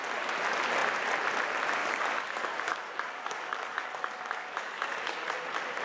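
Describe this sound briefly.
A large audience applauding steadily.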